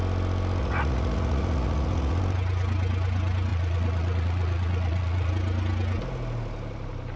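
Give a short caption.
Narrowboat diesel engine running steadily with a few sharp clanks.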